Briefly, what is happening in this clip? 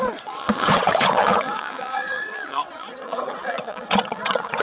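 Voices calling out over rushing and splashing water.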